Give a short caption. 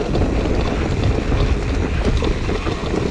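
Wind buffeting the action camera's microphone as a mountain bike descends a rough enduro trail at speed, with the bike knocking and rattling over the ground.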